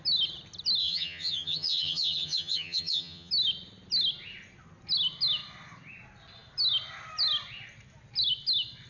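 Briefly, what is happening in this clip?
Kecial kuning, the Lombok white-eye, giving rapid 'ciak ciak' calls: short, sharp, high notes that each slide downward, in bursts of a few to a dozen with brief gaps between them.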